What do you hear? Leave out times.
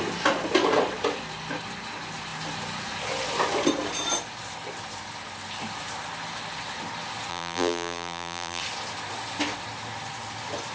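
Raw chicken pieces sizzling in hot oil in a pan after the garlic and onion have been sautéed, a steady frying hiss. A few brief knocks and rustles break in at intervals.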